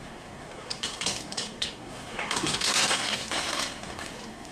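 Dozens of small laser-cut foam pieces dropping and bouncing onto a paper-covered tabletop: a scatter of light taps that builds to a dense clatter about three seconds in, then thins to a few stragglers.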